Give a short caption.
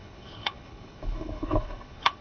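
Small sharp clicks and light knocks of a metal axle rod and black toy truck wheels being handled and fitted together.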